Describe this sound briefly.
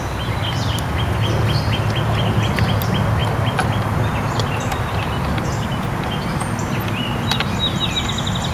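Birds calling outdoors, with repeated fast trills and short falling chirps, over a steady low rumble. A few sharp clicks.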